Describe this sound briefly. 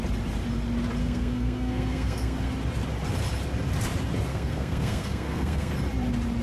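Scania OmniCity double-decker bus's diesel engine, heard from inside the lower deck.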